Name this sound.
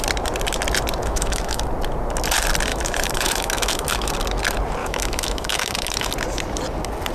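wrapper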